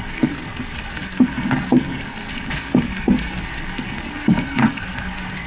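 About eight light knocks and taps at irregular spacing: plastic toys being handled and bumped.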